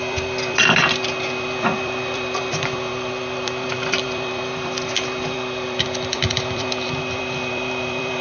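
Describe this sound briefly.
Small clicks, scrapes and snaps of a tool and fingers prying the glued display off a smartphone's frame.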